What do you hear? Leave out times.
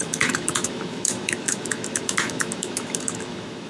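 Computer keyboard typing: faint, irregular keystrokes.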